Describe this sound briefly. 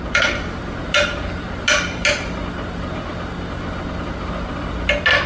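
A kitchen knife knocking sharply on the board while mincing fresh garlic.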